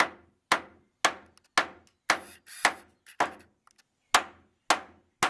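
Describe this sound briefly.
Hammer striking the fixings of a metal door hinge on a wooden door frame.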